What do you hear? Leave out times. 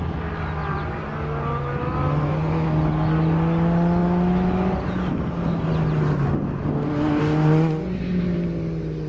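Peugeot 106 XSi's four-cylinder engine being driven hard, its revs rising and dropping again and again as the car accelerates and slows between cones.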